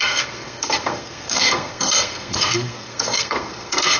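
Mixed vegetables sizzling in a stainless steel sauté pan as they are tossed with metal tongs, the sizzle swelling in short repeated bursts each time the vegetables are turned.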